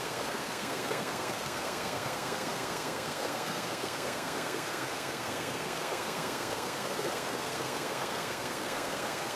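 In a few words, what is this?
river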